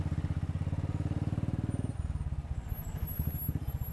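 Motorcycle engine running at low revs in slow traffic, with a steady, even, rapid beat; its note changes slightly about halfway through.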